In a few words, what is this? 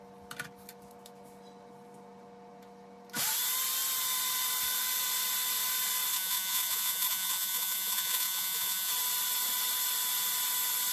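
blender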